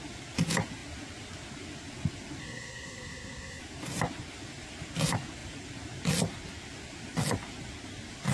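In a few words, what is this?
knocks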